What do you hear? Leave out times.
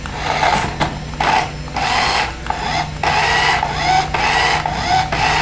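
Small electric drive motor and gears of a remote-control toy car whirring in short bursts.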